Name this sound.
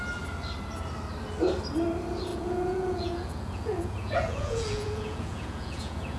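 animal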